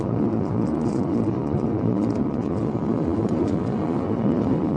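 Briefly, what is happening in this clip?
BB18¼ class steam locomotive 1089 and its carriages passing close by, a loud running clatter of wheels over the rails.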